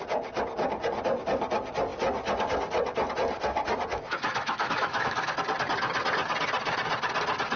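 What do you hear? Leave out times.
A flat-bladed scraper rasping old coating and rust off the inner steel panel of a car door, in quick continuous strokes of blade on metal.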